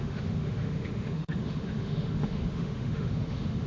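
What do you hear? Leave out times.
Birds calling, scattered short chirps and a few brief rising calls, over a steady low rumble.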